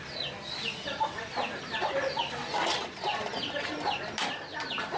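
Chickens clucking, with a steady stream of short, high, falling peeps several times a second. A sharp click sounds once about four seconds in.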